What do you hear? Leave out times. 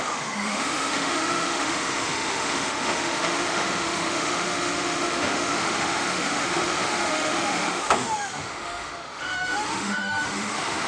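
XCMG ZL50GN wheel loader's diesel engine revving up and down over and over as the machine works, with a couple of sharp knocks and short high beeps at times.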